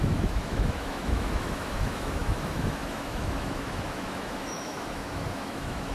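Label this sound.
traffic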